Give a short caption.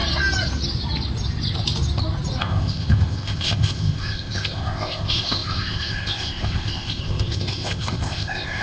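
Two rabbits chewing watermelon: soft, irregular crunching clicks of their teeth working the fruit.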